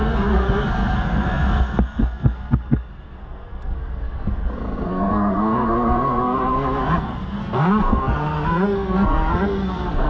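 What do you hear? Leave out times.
125cc two-stroke motocross bike engine, heard from onboard, revving hard and dropping again and again as the rider accelerates, shifts and rolls off the throttle on the track.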